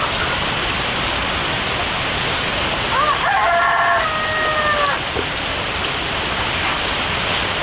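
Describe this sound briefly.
Steady rain falling.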